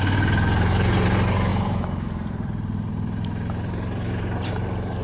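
Golf cart engine running close by, a steady low drone, loudest about half a second in and then a little quieter.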